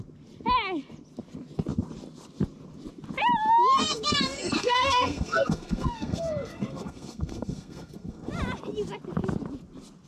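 A high, wavering, whinny-like call that shakes rapidly in pitch, loudest from about three and a half to five and a half seconds in, with a shorter similar cry about a second in and another near the end.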